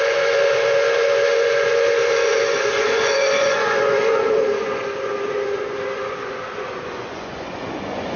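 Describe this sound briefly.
Pere Marquette 1225, a 2-8-4 Berkshire steam locomotive, blowing its steam whistle.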